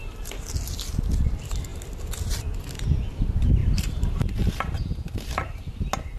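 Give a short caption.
Chef's knife cutting onions on a stone countertop: irregular sharp knocks as the blade strikes the stone.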